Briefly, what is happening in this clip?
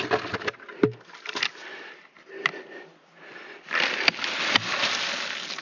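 Irregular cracking and scraping of wood and brush.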